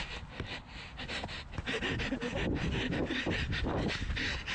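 Heavy, rapid panting of a footballer running hard, breathing close to a body-worn camera's microphone. It grows louder and quicker from about halfway through.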